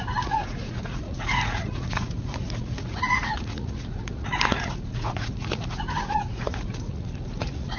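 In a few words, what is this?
chicken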